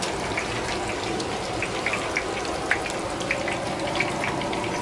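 Hot oil sizzling in a large wok as chicken deep-fries: a steady hiss with scattered crackling pops.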